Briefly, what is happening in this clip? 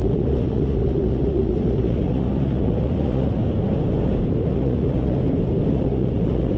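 Wind rushing over the microphone of a camera mounted on a paraglider in flight.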